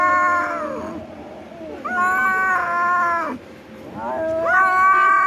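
A cat meowing in long, drawn-out yowls: three calls about two seconds apart, each held steady and then falling off in pitch at the end.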